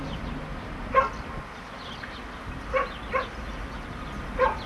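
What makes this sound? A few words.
animal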